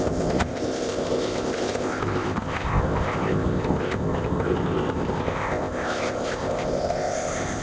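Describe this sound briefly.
Skateboard wheels rolling over rough concrete and asphalt in a steady rumble, broken by a few sharp clacks of the board against the ground.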